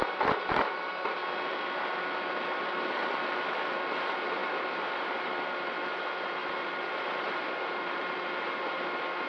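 Radio-control model plane's motor running at a steady pitch, heard from a camera on the plane's nose as a constant whine over wind hiss. A few knocks come about half a second to half a second in, as the plane bumps over the grass on its takeoff run.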